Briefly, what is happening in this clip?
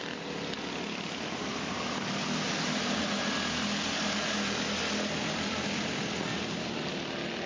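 Several small go-kart engines running flat out as the karts lap a dirt oval.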